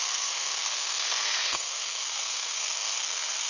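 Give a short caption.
SKIL circular saw crosscutting hardwood pallet boards, its motor running with a steady high whine.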